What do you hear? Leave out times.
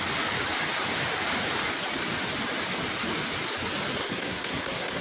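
A steady rushing hiss.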